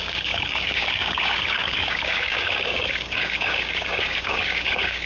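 Water running from a standpipe tap and splashing onto the ground in a steady stream.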